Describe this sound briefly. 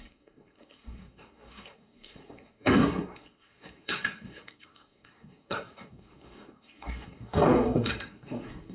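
Plates and cutlery clinking and scraping as people eat at a table.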